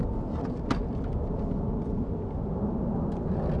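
Steady low rumble of wind buffeting the microphone, with a single sharp click about a second in as a bungee cord is unhooked from the stacked buckets.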